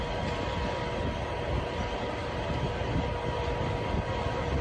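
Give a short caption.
Steady mechanical rumble with a constant hum running through it, unbroken throughout.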